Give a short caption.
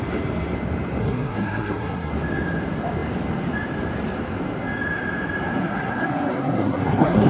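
NJ Transit Hudson-Bergen Light Rail car, a Kinki Sharyo low-floor tram, rolling past close by on curved street track: a steady rumble of wheels on rail.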